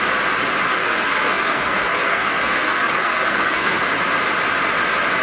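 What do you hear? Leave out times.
Engine lathe running steadily under power while a high-speed steel tool takes a cut on an eccentric, offset-turned diameter of weld-repaired steel. The machine and the cut make a continuous, even mechanical noise with no pauses.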